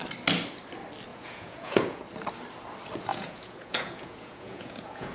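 A handful of light knocks and clicks, spaced a second or so apart, as a toddler handles a small plastic toy and a picture book on a hardwood floor.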